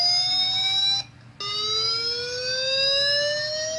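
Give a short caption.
Slow-whoop evacuation siren tone played back through small speakers (a Fender Mini Twin amp, an Altec Lansing speaker and a Bluetooth speaker).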